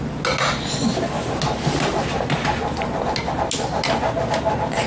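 A toddler feeding herself with a soup spoon: a sharp click a little under half a second in, then a run of lighter clicks and mouth smacks as she eats.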